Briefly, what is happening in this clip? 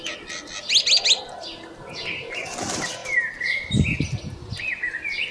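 Rock pigeons and a crow feeding on scattered grain on concrete: bursts of wing flapping and short sharp pecking sounds, with bird chirps and calls among them.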